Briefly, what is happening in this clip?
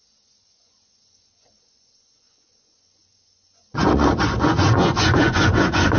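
Handsaw cutting through a wooden board in rapid, rhythmic strokes.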